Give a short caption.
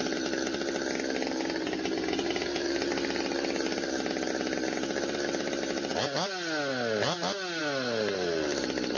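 Stihl MS 200T top-handle chainsaw's two-stroke engine running steadily.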